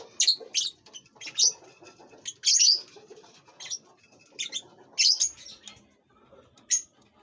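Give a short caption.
Small pet parrots chirping: many short, high chirps in quick succession, now single, now bunched into brief chattering clusters.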